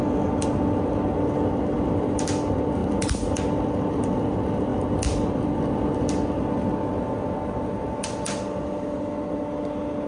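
Split-wood kindling fire crackling in a coal forge's hearth: sharp, irregular pops, about nine of them, over a steady hum and rush of air.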